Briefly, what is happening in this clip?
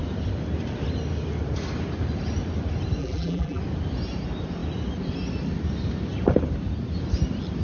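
A hard cricket ball impact in the nets.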